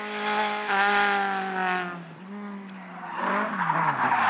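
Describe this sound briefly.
Slalom cars driven hard, engines revving up and down over and over, with repeated bursts of tyre squeal as they slide sideways through the turns.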